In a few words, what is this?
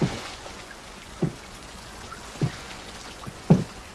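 tapping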